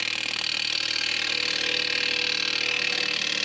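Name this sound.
impact wrench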